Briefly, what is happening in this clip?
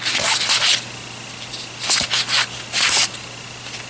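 Trading cards being flipped through by hand, one card slid off the stack at a time: four short rustling slides, two of them with a light click, and quiet between.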